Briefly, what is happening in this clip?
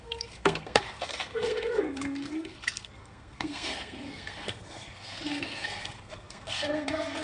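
Metal ladle stirring soup in a stainless steel pot.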